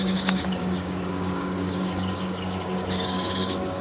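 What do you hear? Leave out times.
Birds singing and calling.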